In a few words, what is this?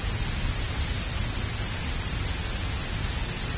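bird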